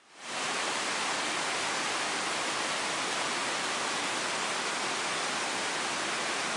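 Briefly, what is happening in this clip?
Steady rush of a multi-tiered waterfall about 20 m high, water crashing down over rock into its plunge pool.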